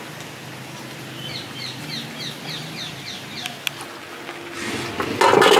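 A small bird calls a quick run of short, falling chirps, about four a second. Near the end comes the loudest sound: peeled potatoes tipped from a steel bowl into a steel pot of water land with a loud splash.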